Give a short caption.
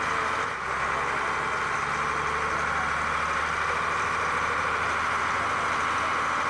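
Passenger ferry boat's diesel engine idling steadily while moored at a jetty.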